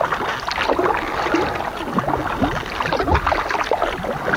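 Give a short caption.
Kayak paddling: the paddle blades dip and splash in the water over and over at an uneven pace, with drips and small watery knocks between strokes.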